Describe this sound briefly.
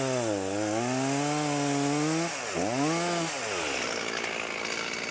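Large two-stroke chainsaw cutting under load.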